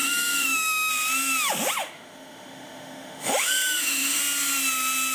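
Air grinder with a track drill bit boring through a rubber snowmobile track, running at a high whine in two runs of about two and a half seconds with a short pause between. Each run ends with the pitch falling quickly as the tool stops, over a steady hiss.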